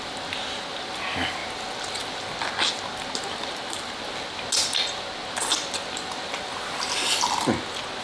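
Eating noises from people chewing their food: a few soft mouth sounds and two sharp clicks a little past halfway, over a faint steady hum.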